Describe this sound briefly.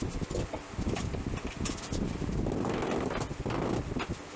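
Rubber mallet knocking a bent plywood band onto a round plywood disc: scattered dull knocks.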